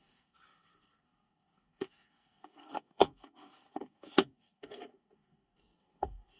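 Hard plastic clicks, knocks and rubbing from a car's centre armrest lid being lifted, things shifted in the storage bin beneath it, and the lid closed. The loudest knocks come about three and four seconds in, with a low thud near the end.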